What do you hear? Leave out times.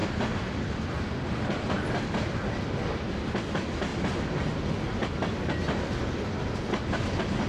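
Freight train's cars (covered hoppers and tank cars) rolling past steadily, wheels clacking over rail joints again and again over a continuous rumble.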